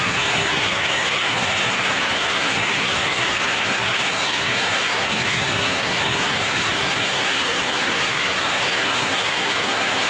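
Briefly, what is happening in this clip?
Heavy rain falling steadily, with water pouring off the roof eaves and splashing onto wet ground: a dense, even downpour.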